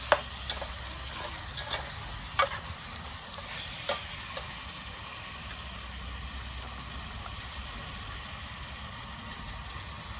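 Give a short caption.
A metal spoon and ladle clink and scrape against a small bowl and an aluminium pot as beef is stirred in the pot, in sharp irregular taps over a steady sizzle of the food frying.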